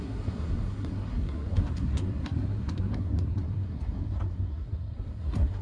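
Cabin noise of a Hyundai HB20 1.6 automatic driving on a wet road: a steady low rumble of engine and tyres, the engine turning at low revs around a thousand rpm, with scattered light ticks.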